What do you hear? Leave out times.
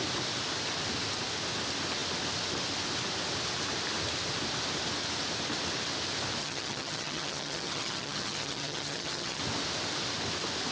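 Steady rain: an even hiss with small irregular ticks of drops, unchanging throughout.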